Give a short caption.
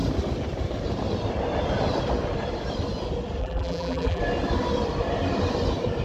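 Freight cars of a mixed freight train (autoracks, boxcars, covered hoppers) passing close at speed: a steady rumble with rhythmic clatter of steel wheels over rail joints, and a thin wheel squeal at times.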